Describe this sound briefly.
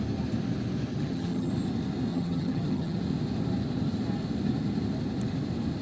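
Steady cabin noise of an Airbus A330-900neo on descent, heard from a window seat over the wing: a low, even rush of airflow and engine noise from its Rolls-Royce Trent 7000 engines, with a faint steady whine above it.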